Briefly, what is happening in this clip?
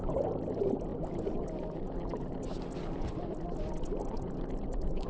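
Continuous rushing, splashing water sound with no breaks.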